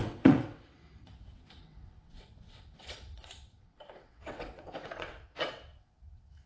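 Two sharp hammer strikes, about half a second apart near the start, knocking a 1979 Johnson 15 hp outboard's flywheel loose with a brass hammer. These are followed by light metallic clicks and rattles as the flywheel is worked free and lifted off.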